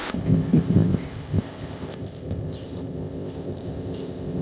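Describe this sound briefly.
Wind buffeting the microphone over sea waves washing among shoreline rocks, the sound changing abruptly a few times.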